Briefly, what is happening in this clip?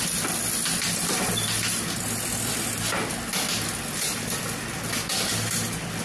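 Mountain bike drivetrain with a triple chainring, worked by hand.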